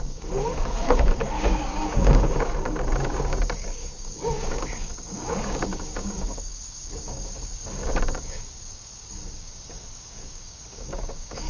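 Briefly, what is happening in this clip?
RC rock crawler's motor and drivetrain running under load, with its tyres and chassis scraping and knocking against rock, heard through a camera mounted on the truck.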